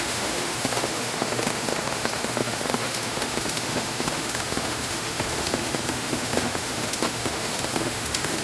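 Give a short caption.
Heavy rain falling steadily on pavement and nearby surfaces.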